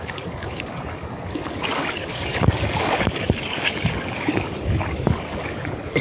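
Wind on the microphone over lapping shallow water, with a person's feet splashing as they wade out onto the sand, and a few sharp thumps about two and a half to three and a half seconds in.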